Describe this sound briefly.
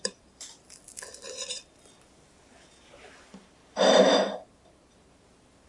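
Light clinks of a cake server and plate.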